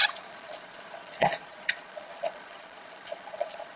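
Light plastic clicks and handling noise as motor wires are pressed into the clips of a Roomba's plastic brush module, with one sharp click about one and a half seconds in.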